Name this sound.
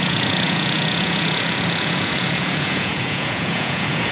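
motorcycle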